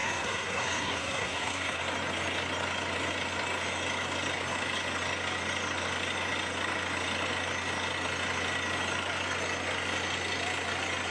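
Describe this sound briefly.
Compressor borewell drilling rig drilling: a loud, steady mix of engine hum and rapid, even hammering from the drill, with compressed air blasting rock dust out of the hole.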